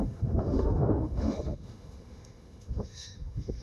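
Wind rumbling on the microphone during a walk, with a wordless vocal sound from the person filming in the first second or two; it drops quieter about two seconds in, with a few faint knocks near the end.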